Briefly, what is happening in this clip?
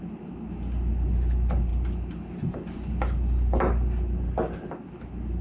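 Light clicks and taps of a thin aluminium rib and a small wooden angle block being handled on a workbench.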